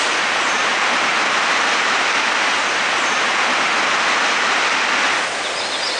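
Outdoor forest ambience: a steady hiss like wind in trees or distant running water. About five and a half seconds in it drops to a quieter hiss, and a few faint, high bird chirps come in.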